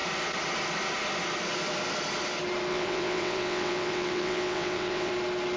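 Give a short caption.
Bench disc sander running with a loud, steady motor hum while a small wooden part is pressed against the disc and ground to fit; the hum's tone shifts as the part is pressed on and eased off.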